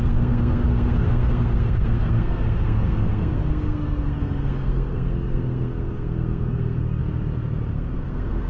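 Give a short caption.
Honda BeAT scooter's single-cylinder engine under way, its note rising and falling with the throttle.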